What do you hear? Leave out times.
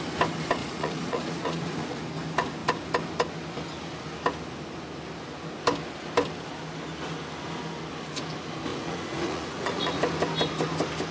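Meat cleaver chopping on a thick round wooden chopping block.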